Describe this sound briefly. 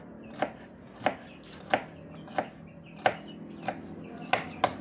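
Kitchen knife chopping bitter melon on a wooden cutting board.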